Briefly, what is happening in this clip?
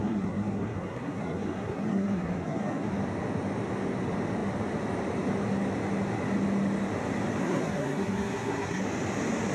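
Shinkansen bullet train running past the platform.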